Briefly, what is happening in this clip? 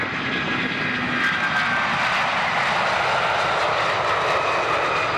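Airbus A330 airliner's twin turbofan engines at takeoff thrust as it rolls, lifts off and climbs away.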